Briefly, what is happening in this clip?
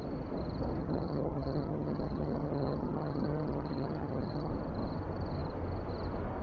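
Steady low outdoor street ambience, a distant traffic rumble, with a faint high pulsing repeated at an even pace.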